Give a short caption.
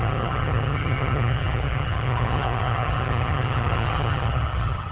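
Ice hockey rink ambience: a steady low rumble under faint, distant calls and the light clatter of play at the far end of the ice.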